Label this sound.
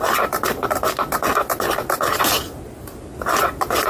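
scratching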